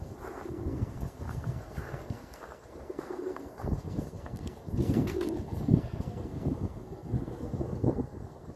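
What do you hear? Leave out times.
Domestic pigeons cooing repeatedly, in short low calls, with gusts of wind rumbling on the microphone during the first part.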